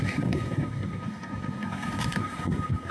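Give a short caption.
John Deere skid steer running.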